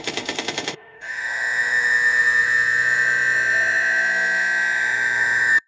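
Fire alarm sounding: two short bursts of rapid, evenly pulsing ringing, then a steady high-pitched alarm tone held for about four seconds before it cuts off suddenly.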